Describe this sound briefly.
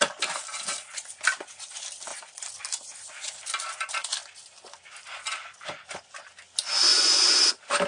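Belt grinder's steel work-rest table and fittings being handled and swapped: irregular light clanks, knocks and scrapes of metal.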